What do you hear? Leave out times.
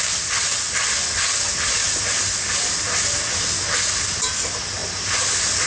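Spice paste sizzling in hot oil in a metal kadai while a metal spatula stirs and scrapes it, a little water just added to the frying masala.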